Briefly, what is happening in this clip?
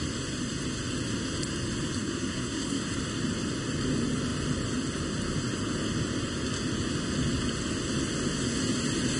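Severe thunderstorm wind blowing hard through trees, with heavy rain falling: a loud, steady rushing noise that does not let up.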